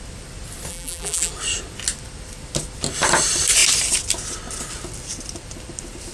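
A printed paper sheet rustling and crinkling as it is picked up and handled: a few short crisp rustles, with the loudest handling about halfway through.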